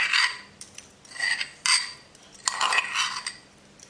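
Steel spoon scraping and clinking inside a small metal mortar as ginger and green chili paste is scooped out: several short scrapes with a faint metallic ring.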